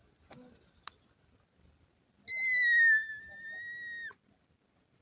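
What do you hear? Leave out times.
A kitten mewing over and over.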